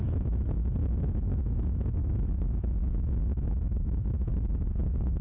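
Strong wind buffeting the camera's microphone: a loud, steady low rumble that drowns out everything else.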